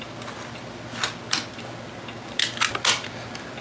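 Small clicks from handling a telephoto camera lens: two faint ones a little past a second in, then a quick cluster ending in one sharp, loud click about three seconds in.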